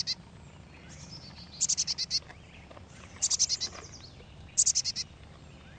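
Black-capped chickadee fledgling calling with its beak open: five short bursts of rapid, high-pitched notes, one about every second and a half, the begging calls of a young bird that cannot yet fly.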